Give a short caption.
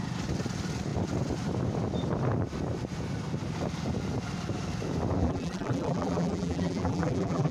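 Scooter riding along a street: its engine running, with wind buffeting the microphone and tyre and road noise.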